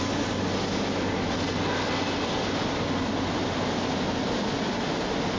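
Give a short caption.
Elevated subway train on a steel viaduct, a steady rumbling noise with a low hum underneath.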